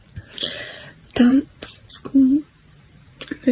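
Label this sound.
whispering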